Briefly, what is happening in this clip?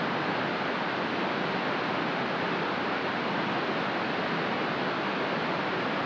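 Helmcken Falls' plunging water making a steady, unbroken rushing noise, even throughout with no separate sounds standing out.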